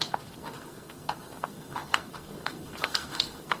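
Irregular light clicks and taps of hands working the plastic chassis parts and wiring of a Redcat MT10E RC monster truck, trying to lift off a part.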